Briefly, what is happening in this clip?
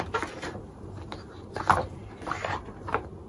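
Thick photobook pages being turned by hand in a ring binder: paper rustling and flapping down several times.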